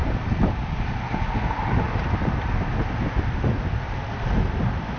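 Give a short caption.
Wind rushing and buffeting over the microphone of a camera riding on a moving bicycle, with the steady noise of city road traffic underneath.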